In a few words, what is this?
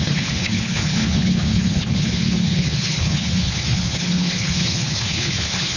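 rumble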